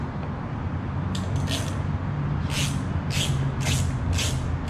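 Short rasping strokes, about two a second, from a hand tool driving in the tail-light mounting screws on a C5 Corvette, over a steady low hum.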